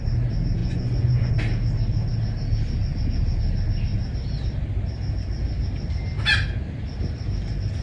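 Insect chirping: a high, thin, rapid even pulsing that breaks off briefly a few times, over a low steady hum, with one short sharp sound about six and a half seconds in.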